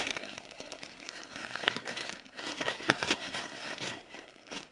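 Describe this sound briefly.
Clear plastic clothing packets crinkling and rustling as they are handled and opened.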